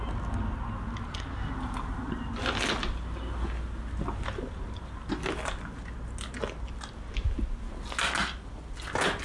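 Footsteps crunching on grit and rubble on a concrete floor. Irregular crunches, with louder ones about two and a half seconds in and twice near the end.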